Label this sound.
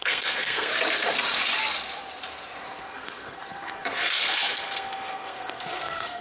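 level crossing barrier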